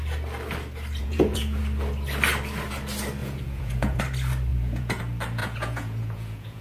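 Bernese mountain dog playing with a big rubber ball on a hardwood floor: scattered knocks and scuffs over a low rumble.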